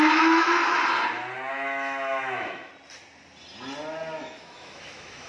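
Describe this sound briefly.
Cattle lowing.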